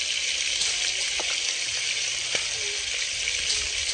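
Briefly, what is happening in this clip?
Handfuls of wet, washed rice dropped into a pot of steaming liquid, with light splashes and drips of rinse water over a steady hiss.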